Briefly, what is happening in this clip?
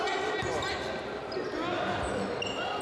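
Basketball dribbled on a hardwood gym floor, a run of sharp bounces, under indistinct shouts and chatter from players and spectators that echo through the hall.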